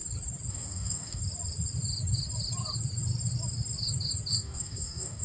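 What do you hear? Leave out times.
Insects chirping steadily in the waterside grass: one continuous high trill over a lower chirp that pulses on and off.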